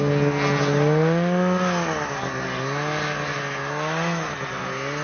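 Snowmobile engine revving up and down three times as the sled climbs a snowy hill, slowly growing fainter.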